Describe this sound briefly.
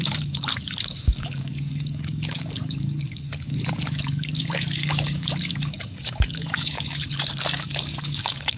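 Shallow muddy water sloshing and splashing as a small child's hands paddle and scoop in a rain puddle, with many quick wet splatters.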